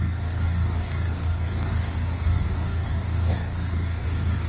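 Small outboard motor running steadily at a low, even drone, pushing a Compac 16 sailboat under power with its sails furled, with water rushing along the hull.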